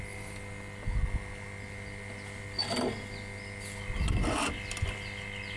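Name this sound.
electrical hum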